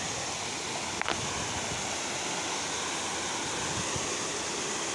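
Water pouring over a small masonry dam and cascading down rocks: a steady rushing. A brief click about a second in.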